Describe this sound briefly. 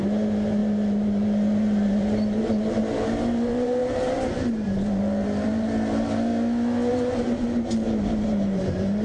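Alfa Romeo Giulia GTAm race car's four-cylinder engine heard from inside the cockpit while being driven flat out on a circuit.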